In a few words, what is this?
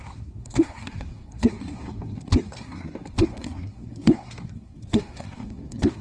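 kwok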